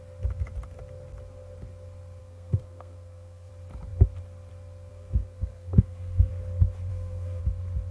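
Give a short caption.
Steady low electrical hum from the recording setup.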